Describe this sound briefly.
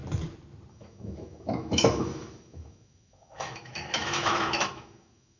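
Home multi-station gym machine rattling and clicking irregularly as it is used: cables running over its pulleys and metal parts knocking.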